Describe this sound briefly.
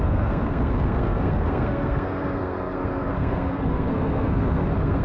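Jet boat engine running steadily under way, with wind buffeting the microphone.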